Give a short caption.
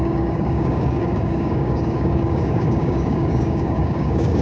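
A vehicle driving at speed.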